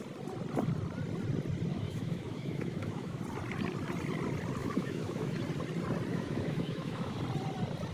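Wind buffeting a phone microphone outdoors, a steady rough rumble that grows louder about half a second in.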